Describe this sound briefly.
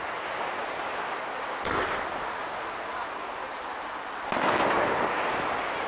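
Display fireworks going off.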